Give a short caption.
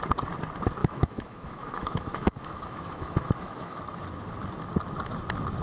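Commencal Meta HT CrMo steel hardtail mountain bike rolling over a stony dirt track: tyre noise with frequent sharp knocks and rattles from the bike as it hits stones.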